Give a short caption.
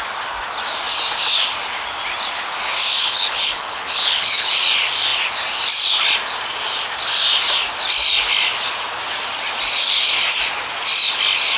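Many small birds chirping and twittering over a steady rush of falling water. Late on, the whole sound dips briefly to almost nothing and comes back.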